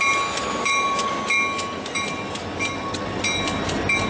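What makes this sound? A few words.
freight train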